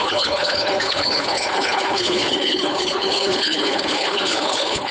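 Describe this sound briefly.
Twin-shaft shredder running steadily while its cutter discs crush green glass wine bottles, with glass cracking and shards clinking and rattling among the blades.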